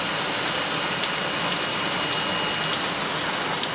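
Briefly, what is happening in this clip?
Looftlighter electric charcoal lighter blowing hot air into lump charcoal: a steady hiss with a thin high whine, over fine crackling as the coals catch and spark. Drizzling rain patters throughout.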